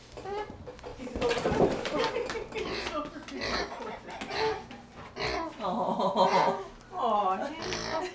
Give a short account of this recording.
My friend's wonderful pig, Hank, shuffling and scampering around her house and yard. Sony PCM D50